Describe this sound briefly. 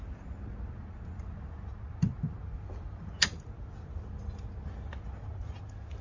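Sharp plastic clicks and small knocks from a wiring harness and its connectors being handled.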